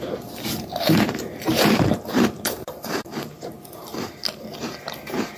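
Flamin' Hot Cheetos Minis being bitten and chewed: irregular crunches, loudest over the first two and a half seconds, then softer, sparser chewing.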